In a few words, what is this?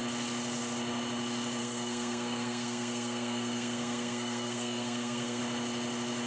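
wood lathe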